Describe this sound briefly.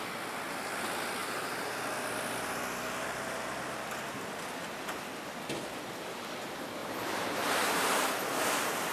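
City street traffic heard from a moving bicycle.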